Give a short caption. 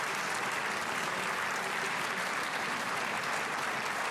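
Audience applauding in a hall.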